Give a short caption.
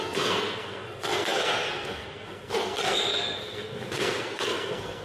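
Squash rally.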